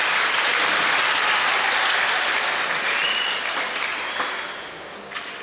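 Spectators applauding in a table tennis hall after a point is won, swelling and then fading out about four and a half seconds in.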